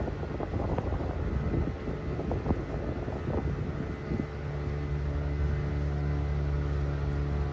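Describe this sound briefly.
Wind buffeting the microphone in uneven gusts.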